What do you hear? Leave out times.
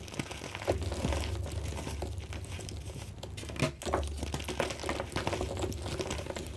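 Hands crushing and crumbling a dried slab of reformed gym chalk: a continuous crunching with many small sharp crackles and clicks as chunks break apart and powder is pressed down.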